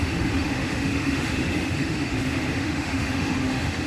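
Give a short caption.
Florida East Coast Railway intermodal freight cars rolling past: a steady rumble of wheels on rail with a thin high wheel squeal and a few sharp clicks.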